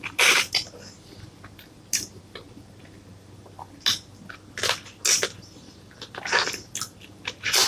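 Close-up eating sounds from snow crab legs: the meat sucked from the shell and chewed, in short, irregular bursts with pauses between.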